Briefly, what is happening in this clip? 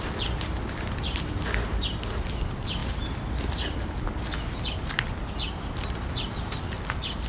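Light footsteps and scattered small clicks while walking, over a steady low rumble of wind on the phone's microphone.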